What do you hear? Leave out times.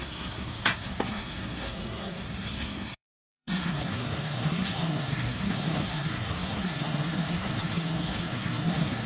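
Steady outdoor background noise.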